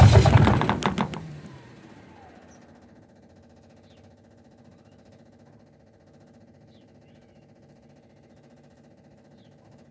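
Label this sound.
diesel engine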